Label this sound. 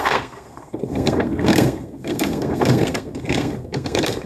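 sail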